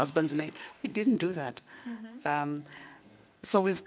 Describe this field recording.
The recording with Mulenga Kapwepwe took place in the busy offices of the National Arts Council of Zambia in Lusaka, which underscores Mulenga’s stories with a vivid soundtrack; even the Lusaka-Livingstone train comes in at a poignant moment. The interview is a lucky opportunity to listen to Mulenga, the artist, poet, author, researcher, playwright and storyteller she is. She offers us an audio-tour through a number of her stage productions, their cultural backgrounds and underlying research. Mulenga Kapwepwe is the chairperson of the National Arts Council Zambia (NAC), sits on numerous government and international advisory panels, and is the Patron of a number of national arts and women organisations.